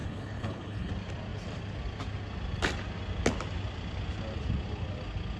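Two sharp knocks about half a second apart, a guardsman's drill boots striking the ground as he marches and halts, over a steady low rumble.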